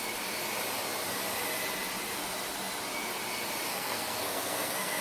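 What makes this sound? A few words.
vacuum cleaner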